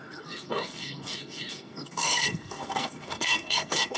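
Wet cement mortar being worked with a steel trowel against a metal mortar pan: soft scraping at first, a louder scrape about halfway, then a quick run of sharp metallic scrapes and clinks, three or four a second, near the end.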